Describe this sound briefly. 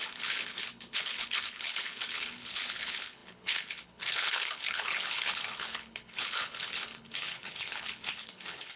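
A few faint clicks and knocks.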